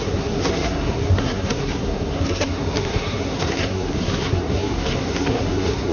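Light metallic clicks and scrapes of a wrench turning a stud out of an aluminium intake manifold, with one slightly louder knock about a second in, over a steady background hum.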